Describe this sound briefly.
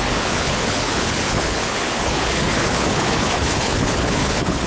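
Wind buffeting the microphone in an uneven low rumble, over a steady rush of wind and surf breaking on the shore.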